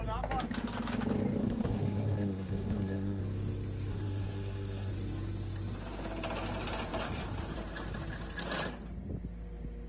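An engine running steadily. A loud rushing hiss lies over it from about half a second in and cuts off suddenly near nine seconds.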